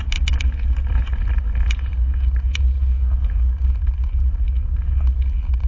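Steady low rumble of wind buffeting the microphone during a fast descent, with scattered sharp clicks and knocks.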